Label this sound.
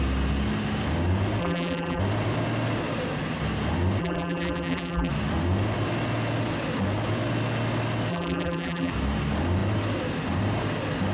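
combine harvester engine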